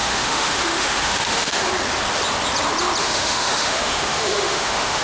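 A bird cooing outdoors in short, low notes, about one a second, over a steady background hiss. A brief high trill of quick ticks sounds about two and a half seconds in.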